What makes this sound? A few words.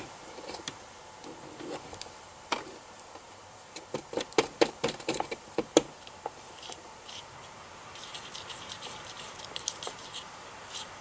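stirring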